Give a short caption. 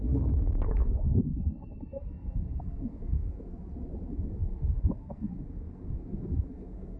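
Water sloshing and rumbling as heard through a camera held underwater, low and muffled, as a hand releases a Chinook salmon.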